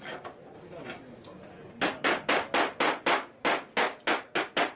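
Slate hammer striking slate on a mitered hip in a fast run of over a dozen sharp taps, about four a second, starting about two seconds in.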